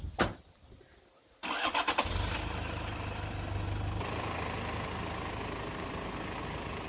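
Two car doors shut, about half a second apart. About two seconds later a Toyota Land Cruiser Prado's engine cranks, catches and runs steadily as the SUV moves off.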